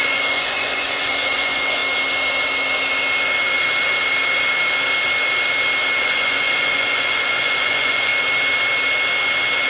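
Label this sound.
hair dryer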